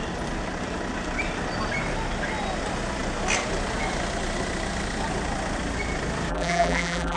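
Steady low rumble of street noise with faint, scattered voices, and one sharp click about three and a half seconds in.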